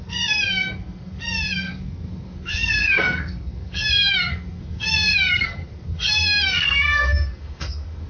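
A kitten left alone meowing over and over, about once a second, each cry high and falling in pitch, with a longer, louder cry near the end: separation crying, a needy young kitten calling for its absent owners.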